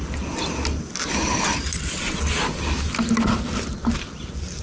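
Handling noise from fingers working fishing line and a lure right at the camera: scattered small clicks and rustles, with a cluster of louder knocks about three seconds in, over a faint low rumble.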